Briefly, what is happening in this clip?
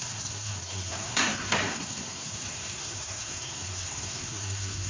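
Eggplant and tomato sauce sizzling steadily in a pot on the stove.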